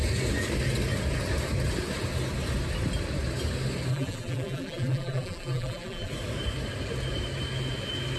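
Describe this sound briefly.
Freight train rolling past on the rails: a steady rumble and clatter of tank cars and covered hoppers going by.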